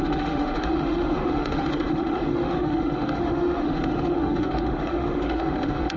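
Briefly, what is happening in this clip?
Steady rushing wind and road noise of a bicycle riding along, with wind buffeting the microphone.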